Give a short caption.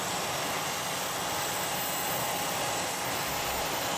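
Steady rush and whine of jet turbine noise from business-jet engines or auxiliary power on the apron.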